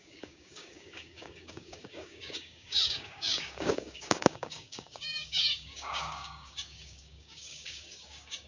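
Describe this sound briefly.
Small aviary finches chirping.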